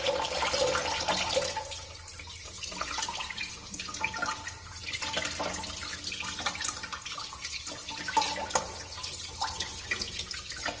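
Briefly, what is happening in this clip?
Water pouring from the open bottom of a chrome sink drain trap and splashing into a bucket of water as the clog is flushed out.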